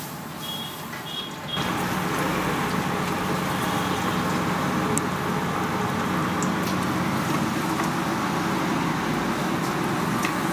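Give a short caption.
Battered chicken pieces deep-frying in hot oil in a wok: a steady sizzle over a low hum.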